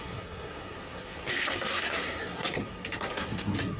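A run of sharp clattering knocks, starting about one and a half seconds in, as pieces of tubing and other scrap are handled and dropped against each other on the grass.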